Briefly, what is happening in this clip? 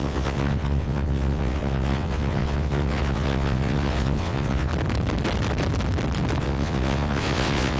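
Heavy wind buffeting on the microphone of a camera carried on a moving motorcycle, over the motorcycle's engine and the road noise of traffic. It is loud and steady throughout.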